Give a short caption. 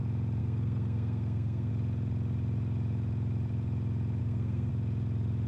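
2020 Harley-Davidson Forty-Eight's air-cooled 1200 cc V-twin running at a steady cruising speed through Khrome Werks slip-on mufflers, heard from the rider's seat.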